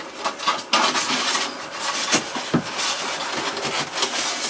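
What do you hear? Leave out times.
Foam model-jet wing being handled and fitted against the foam fuselage: irregular rubbing and scraping.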